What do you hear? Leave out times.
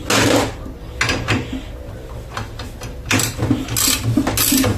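Ratchet wrench clicking as it backs off the threaded rods of a coil-spring compressor, releasing the spring onto a new front strut.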